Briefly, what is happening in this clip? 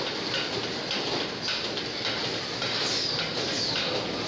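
Automatic cup shrink-packing machine and its feed conveyor running, with a steady rattling clatter of plastic milk-tea cups knocking along metal rails.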